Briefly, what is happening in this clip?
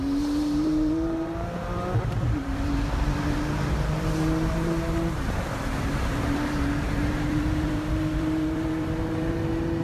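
Porsche 911 flat-six engine through an aftermarket exhaust. It comes off the throttle, pulls up through two gears with quick upshifts.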